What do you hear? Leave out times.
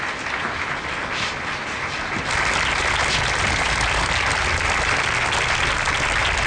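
Audience applauding.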